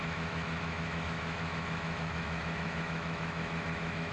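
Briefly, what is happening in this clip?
Miniplane Top 80 single-cylinder two-stroke paramotor engine and propeller running steadily.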